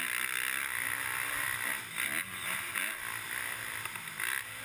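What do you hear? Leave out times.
Motocross bike engine heard from the rider's helmet, revving hard with its pitch climbing and falling as it runs through the gears.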